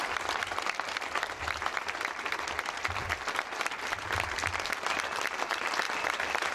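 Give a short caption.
An audience applauding.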